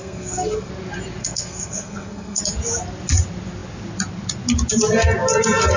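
Keystrokes on a computer keyboard. There are quiet, scattered single taps, then a quicker run of them toward the end.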